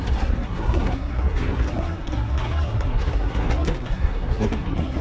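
2013 IC CE300 school bus driving over a bumpy unpaved road: a steady low engine and road rumble, with constant rattling and clicking from the body and fittings as it jolts over the bumps.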